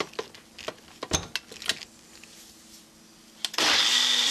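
Nutri Ninja personal blender's motor starting with a sudden loud whir and high whine near the end, blending fruit and yogurt. Before it, a few knocks and clicks as the blending cup is fitted onto the base.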